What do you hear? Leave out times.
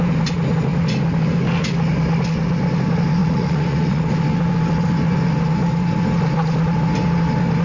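Brass-melting crucible furnace running under forced air: a steady roar with a constant machine hum beneath it. A few faint sharp clicks sound now and then.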